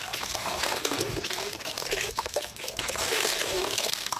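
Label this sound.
pouring water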